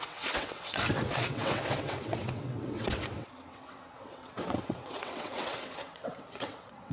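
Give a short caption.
Bow saw cutting through a small log.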